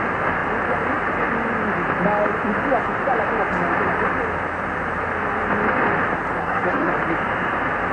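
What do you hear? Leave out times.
Weak shortwave AM broadcast of Radio Congo on 6115 kHz, heard through a Kenwood TS-2000 receiver: a faint voice buried in steady static. The audio stops sharply at about 3 kHz, the receiver's AM filter.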